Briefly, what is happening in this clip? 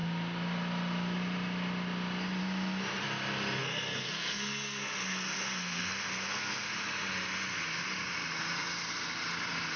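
A John Deere pulling tractor's turbocharged diesel engine runs at full throttle while dragging a weight-transfer sled.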